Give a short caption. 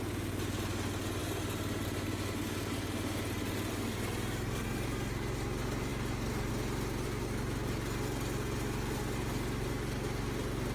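Cub Cadet garden tractor engine running steadily while the tractor is driven across a lawn.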